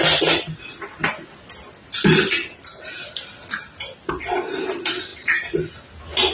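Close mouth sounds of eating sticky cassava starch with black soup by hand: wet chewing and lip smacks in irregular short bursts.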